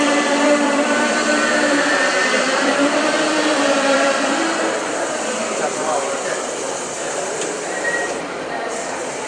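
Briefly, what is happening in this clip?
Wood lathe running steadily with the spinning workpiece being worked by hand: a continuous hum and hiss whose pitch wavers slightly over the stretch.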